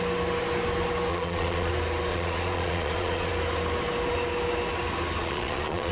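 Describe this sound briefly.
KUHN vertical twin-auger feed mixer running with a round bale of hay in the tub, the augers churning and breaking the bale apart.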